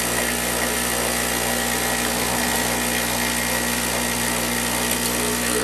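Espresso machine's electric water pump running with a steady buzzing hum as it pushes water toward the hot-water nozzle. A higher steady tone joins near the end.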